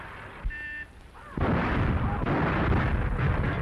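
12-inch railway howitzer firing: a sudden loud blast about one and a half seconds in, followed by a long spread-out rumble that carries on for over two seconds.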